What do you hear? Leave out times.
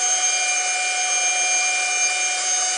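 CNC router spindle running at speed with its bit carving grooves into a wooden board: a steady whine of several high tones over the hiss of the cut.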